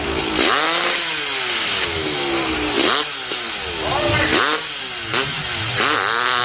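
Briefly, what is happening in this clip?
Dirt bike engine revved in a series of sharp throttle bursts, each falling away and coming back, about six in all.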